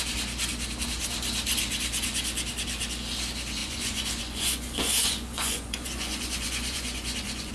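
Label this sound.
paintbrush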